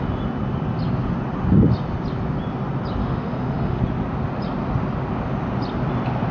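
Steady low hum of a JR Kyushu 813 series electric train standing at the platform, with one dull thump about one and a half seconds in and a few faint, short, high chirps.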